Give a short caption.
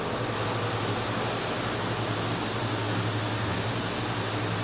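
Steady kitchen background noise: an even hiss over a low hum.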